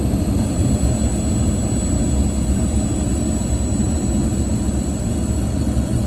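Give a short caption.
York gas package unit running in heat on high fire: a steady low rumble of the gas burners and draft inducer fan.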